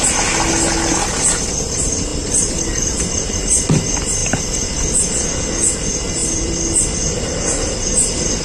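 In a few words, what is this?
insect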